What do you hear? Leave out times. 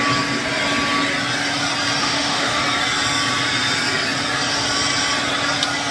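Handheld hair dryer with a comb attachment running steadily as it blow-dries thick natural hair: a continuous whoosh of air with a faint hum.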